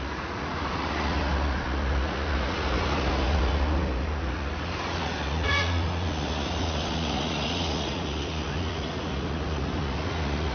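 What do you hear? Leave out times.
Heavy diesel trucks passing along a road amid traffic.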